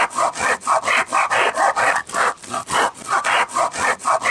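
Hand saw, a Silky Bigboy folding saw, cutting through a branch in quick back-and-forth strokes, about four a second.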